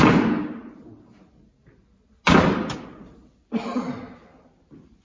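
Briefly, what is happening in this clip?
Cornhole bean bags landing one after another on a wooden cornhole board.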